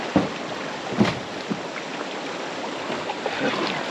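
Fast, shallow creek water rushing over rocks around a kayak, with kayak paddle strokes in the water. Two dull thumps come about half a second and a second in.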